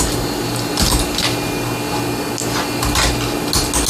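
Keys on a Dell Inspiron 3800 laptop keyboard being typed slowly and unevenly, a handful of separate faint key clicks over a low steady hum.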